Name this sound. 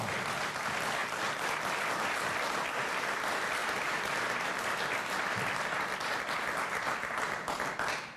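applause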